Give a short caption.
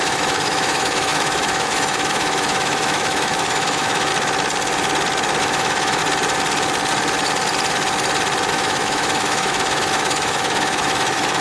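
Steady mechanical whirr with a constant whine, unchanging throughout: the running noise of a film projector rather than the trains on screen.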